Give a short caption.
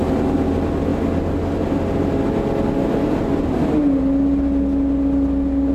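Volvo B7TL double-decker bus with a ZF automatic gearbox under way, heard from inside the passenger saloon.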